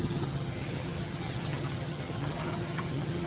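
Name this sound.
engine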